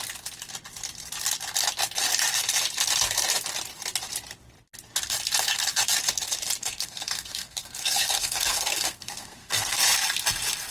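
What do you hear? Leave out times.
Panini Select trading-card pack wrappers crinkling and tearing as packs are ripped open and the cards handled. The rustling comes in irregular spells with brief lulls.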